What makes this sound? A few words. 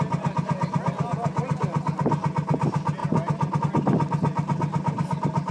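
tractor engine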